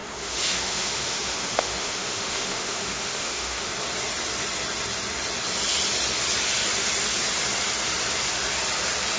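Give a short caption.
Marinated pork slices sizzling in a stainless steel frying pan.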